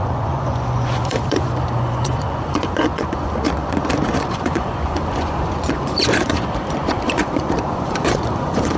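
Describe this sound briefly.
Irregular metallic clicks and taps of a skate tool working the axle nuts on a skateboard truck while the wheels are being changed, with keys on a lanyard jangling.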